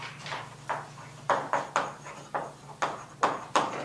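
Chalk writing on a chalkboard: a quick, irregular series of short taps and scratches, about two to three a second, as a line of words is chalked out, over a faint steady low hum.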